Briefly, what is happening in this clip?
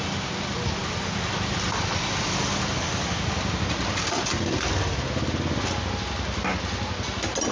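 Steady mechanical running noise.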